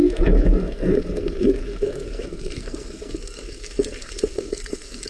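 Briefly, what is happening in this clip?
Underwater sound through a diving camera: a muffled, steady churn of moving water with scattered clicks and knocks.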